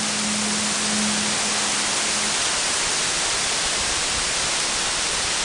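A Japanese end-blown bamboo flute holds one low, steady note that fades out about two and a half seconds in, leaving only a steady hiss.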